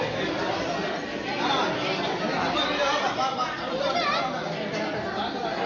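Many voices of women and children talking over one another at once: steady, unbroken chatter with no single voice standing out, a few higher children's voices rising and falling about three and a half seconds in.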